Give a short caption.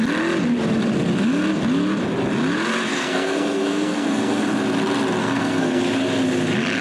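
Mega mud truck engines revving hard through a mud pit, the engine pitch repeatedly dropping and climbing again as the throttle is worked and the tyres churn.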